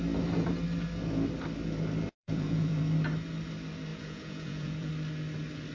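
Bench grinder motor running with a steady hum while a lawn mower blade is sharpened on its wheel, with light grinding scrapes as the blade edge touches the wheel in the first half. The audio cuts out briefly about two seconds in.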